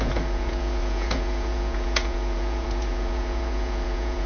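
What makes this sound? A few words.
computer mouse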